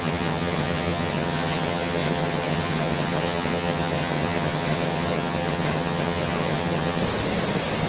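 A steady, even hiss with a faint low hum underneath and no distinct events.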